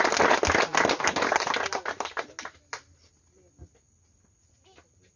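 A small crowd applauding by hand. The clapping thins out and stops about two and a half seconds in, leaving near quiet.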